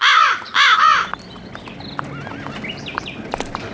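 Animal calls: three loud, short wavering cries within the first second or so, then a few fainter ones around two seconds in, with scattered light clicks.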